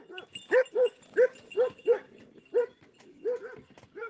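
A dog barking repeatedly, about ten short barks at roughly half-second intervals, thinning out toward the end.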